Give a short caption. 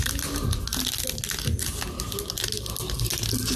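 Clear plastic wrapper of a baseball card pack crinkling and tearing as it is worked open by hand, in a quick run of small crackles.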